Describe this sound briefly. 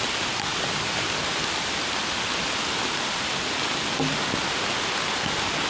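Steady rain falling through the trees, an even hiss with scattered louder drips close by.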